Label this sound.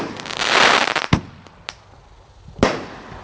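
fireworks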